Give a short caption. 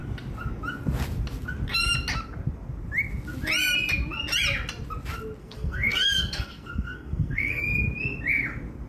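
Pet cockatiel singing.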